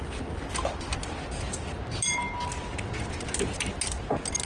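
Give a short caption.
Metal hand tools clinking and clattering: a few sharp, ringing clinks.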